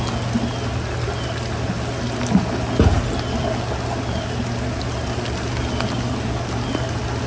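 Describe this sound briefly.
Muddy floodwater pouring steadily into the inlet of a corrugated culvert pipe.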